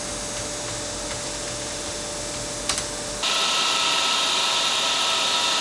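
Steady mechanical hum and hiss with one faint steady tone and a single click, cutting abruptly about three and a half seconds in to a louder, brighter hiss with several steady high tones.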